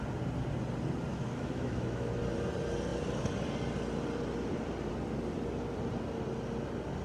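Lawn mower engine running steadily at a distance, a low even hum with a slight swell in the middle.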